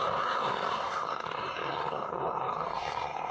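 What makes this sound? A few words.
brush cutter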